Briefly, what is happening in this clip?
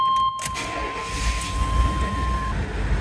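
1994 Chevy K1500 pickup running with a steady low rumble.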